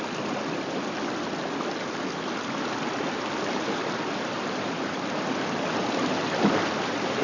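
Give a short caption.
Seawater washing over a rocky shore ledge and pouring off the rocks in small cascades, a steady rush of water.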